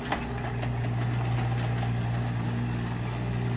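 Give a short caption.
Kubota KX016-4 mini excavator's diesel engine running steadily while the hydraulics work the arm and swing the upper structure.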